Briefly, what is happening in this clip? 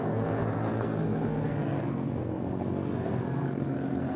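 Engines of several classic racing motorcycles running as the bikes ride past one after another, their overlapping engine notes shifting in pitch as they go by.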